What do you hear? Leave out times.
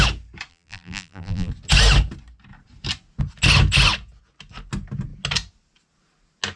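Screws being backed out of a plastic electric hedge trimmer casing with a cordless drill-driver in short runs, amid knocks and clatter as the screws, cover and two-piece plastic shell are handled and pulled apart.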